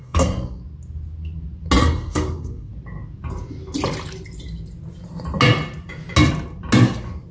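Steel ladle scooping meat broth and vegetables from a stainless stockpot and tipping them into a metal colander: scattered sharp clinks of the ladle against the pot and colander, the loudest about five and a half seconds in, with broth splashing.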